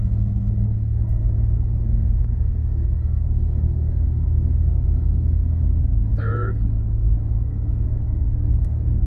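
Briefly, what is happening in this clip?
Inside the cabin of a 1991 Ford Explorer: its 4.0 L V6 and road noise drone steadily while the truck accelerates.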